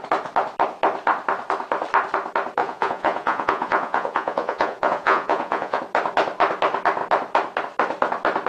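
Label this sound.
cat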